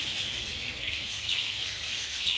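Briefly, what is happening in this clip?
A flock of budgerigars chattering steadily, a dense unbroken mix of chirps and warbles.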